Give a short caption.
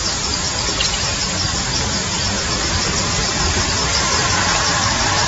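Steady, high-pitched insect chorus with a fast, even pulsing trill, running without a break.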